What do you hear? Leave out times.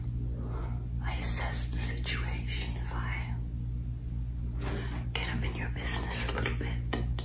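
A woman whispering softly, in breathy phrases with pauses between them.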